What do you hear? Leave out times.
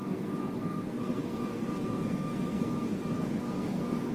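Steady cabin noise inside a Bombardier CRJ1000 regional jet descending with its flaps extended: a broad rumble of airflow and the rear-mounted General Electric CF34 turbofans, with a steady thin whine above it.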